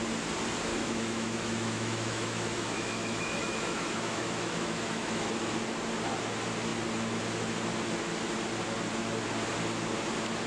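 A New York City subway train standing at the platform with its doors open: a steady low hum over a broad rush of noise.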